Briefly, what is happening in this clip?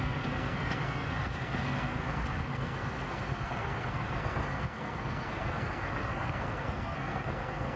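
Diesel engine of heavy earthmoving machinery running continuously.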